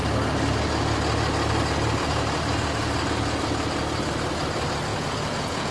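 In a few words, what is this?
diesel engine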